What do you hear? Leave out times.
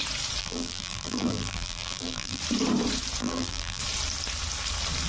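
Onion, tomato, garlic, dried red chillies and coriander seeds sizzling in oil in a kadai, with a few short stirring sounds.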